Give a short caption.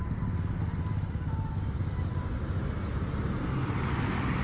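Motorcycle engine running steadily under way, with wind and road noise.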